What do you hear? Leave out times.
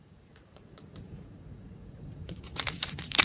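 Candy packaging crinkling and rustling in the hands.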